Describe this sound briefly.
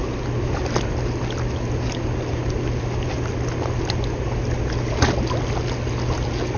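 Steady rush of turbulent water in the tailwater below a hydroelectric dam, with a constant low hum underneath. A few light clicks come through.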